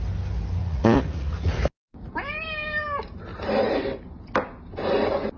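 A domestic cat gives one meow about two seconds in, rising, holding and then falling in pitch. Before it comes a steady low rumble with one short sharp sound; after it, a few short scraping noises.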